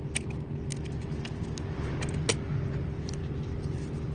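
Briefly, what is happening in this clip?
A steady low background hum runs under small, scattered clicks and ticks from hands handling soft foam rubber pieces and a plastic glue bottle.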